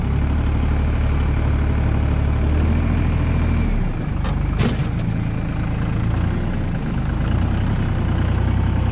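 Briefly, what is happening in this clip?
Compact tractor's diesel engine running, heard close from the driver's seat, its note dropping and picking up a few times as the front loader lifts and carries a log.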